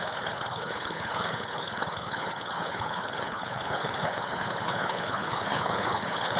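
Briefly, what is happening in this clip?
Snapper 824 two-stage snowthrower's small gasoline engine running steadily.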